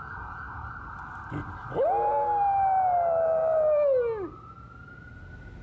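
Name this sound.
dog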